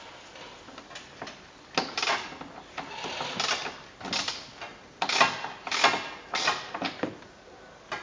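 A series of sharp metallic clanks and knocks, about ten over several seconds, as the Volkswagen Tiguan's front left suspension strut is worked loose and pulled down out of the wheel arch.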